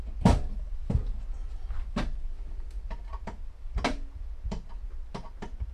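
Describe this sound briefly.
Irregular clicks and knocks of an electrical panel's cover being handled and fitted into place by hand.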